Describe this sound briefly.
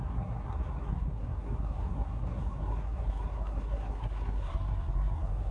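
1973 Corvette Stingray's 350 cubic inch V8 running as the car drives, heard from a camera on the car's body with wind and road noise.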